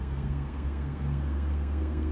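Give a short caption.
CrossCountry Voyager diesel multiple unit pulling away from the platform, its underfloor diesel engines running up under acceleration.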